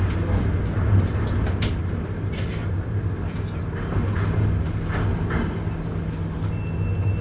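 Double-decker passenger train heard from inside a coach as it rolls out of the station: a steady low rumble and hum, with scattered clicks and knocks.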